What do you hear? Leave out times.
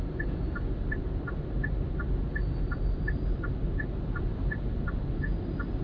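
Automatic tunnel car wash heard from inside the car: a steady rumble of water spray and brushes working over the body, swelling into a few heavier thumps.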